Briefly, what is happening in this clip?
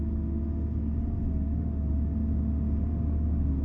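Bobcat E42 mini excavator's diesel engine running steadily under load, heard from inside the cab as the boom digs and dumps soil. A deep rumble sits under a higher whine that wavers slightly in pitch.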